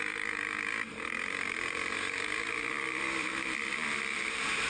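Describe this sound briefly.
Kawasaki KX450F four-stroke single-cylinder dirt bike engine running, its pitch rising and falling.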